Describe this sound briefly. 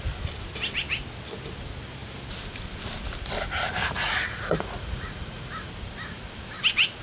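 A knife slicing sheep-tail fat on a wooden cutting board, with soft cutting and scraping sounds.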